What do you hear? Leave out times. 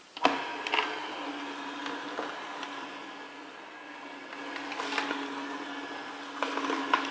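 Slow juicer running steadily with a low motor hum.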